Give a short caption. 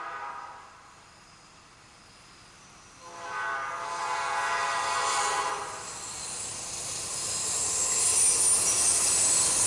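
Horn of a GE Dash 9-40CW diesel freight locomotive sounding.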